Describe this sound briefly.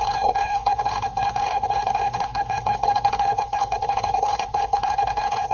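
Radioteletype (RTTY) signal played back from a cassette tape: one continuous, steady keyed tone with a fast flicker as the data is sent at 60 words per minute.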